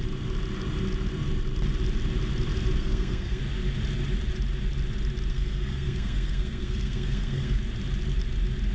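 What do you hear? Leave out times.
Light aircraft engine and propeller running steadily in flight, heard from the open cockpit of a homebuilt Volksplane VP-2.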